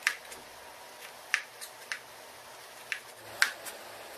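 Chef's knife chopping green bell pepper and green chillies on a plastic cutting board: about six sharp knocks of the blade striking the board, spaced irregularly, the loudest near the end.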